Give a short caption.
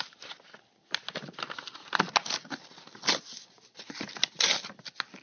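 Paper pages of a thick manual being flipped and handled, a long irregular run of rustles and sharp page flicks with a few short pauses.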